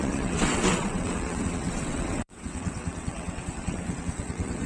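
An engine running steadily with a fast, even low pulsing. There is a brief hiss about half a second in, and the sound drops out for an instant about two and a half seconds in.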